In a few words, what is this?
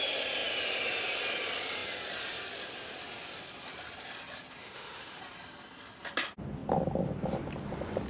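circular saw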